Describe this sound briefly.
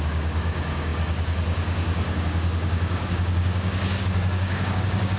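Diesel-electric freight locomotives running under load, a deep, steady engine throb.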